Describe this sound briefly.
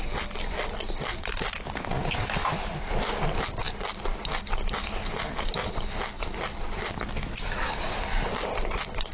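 Close-miked crunchy chewing of a mouthful of mixed seeds and grains in yogurt: a dense run of small, irregular crackling crunches. At times a metal spoon scrapes against the glass mug.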